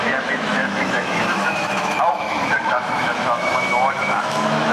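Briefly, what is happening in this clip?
Historic race cars passing on the circuit, their engines running at speed.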